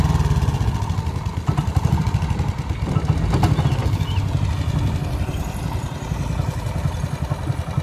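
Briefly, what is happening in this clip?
Small boat engine running steadily, a fast, even low chugging, as the narrow boat moves through the water.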